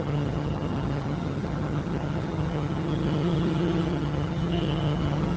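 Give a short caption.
Steady background rumble of road traffic.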